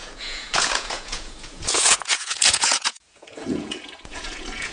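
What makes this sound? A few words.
toilet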